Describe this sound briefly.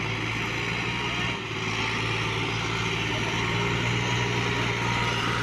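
Diesel farm tractor engine running steadily under load while pulling a heavily loaded trailer.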